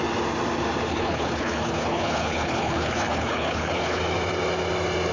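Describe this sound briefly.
Huina radio-controlled model excavator's small electric motors and gearboxes whirring steadily as it swings its turret and moves its arm and tracks.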